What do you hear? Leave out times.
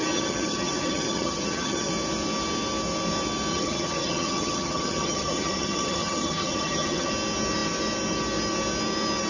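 Electric hydraulic pump of an RC model excavator running steadily with a whine of several steady tones, as the boom moves.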